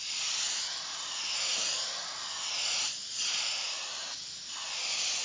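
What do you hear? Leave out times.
Siphon-feed airbrush spraying paint.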